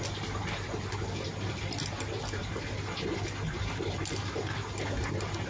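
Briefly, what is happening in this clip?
Cut blouse cloth being handled and smoothed by hand on a cutting table: faint rustling and small scratchy sounds.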